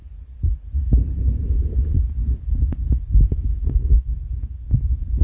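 Handling noise on a handheld phone's microphone: a low rumble with irregular soft thumps, the loudest about a second in and another near the end.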